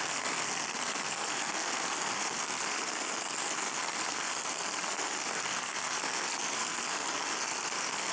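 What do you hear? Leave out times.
Heavy rain falling steadily on a tent, a dense, even hiss at a constant loud level.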